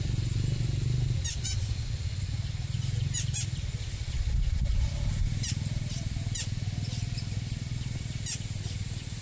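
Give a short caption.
A motor vehicle, most like a motorcycle, passing by.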